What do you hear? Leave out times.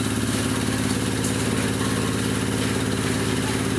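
Engine-driven grass chopper (chaff cutter) running steadily under load as cut grass is fed into its hopper, with an even engine drone.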